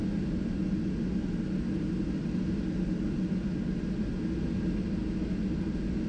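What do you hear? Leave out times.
Cabin noise of a Boeing 737-700 taxiing, heard from a seat over the wing: a steady rumble of its CFM56-7B engines at low taxi power.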